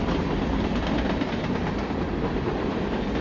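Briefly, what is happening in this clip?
Cars of a mixed-freight (manifest) train rolling past: a steady rumble and rattle of steel wheels with clickety-clack over the rail joints.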